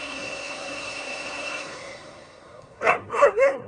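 Leaf blower running with a steady high whine, then winding down, its whine falling about two seconds in. Then an Alaskan Malamute puppy barks three times in quick succession, loud and sharp.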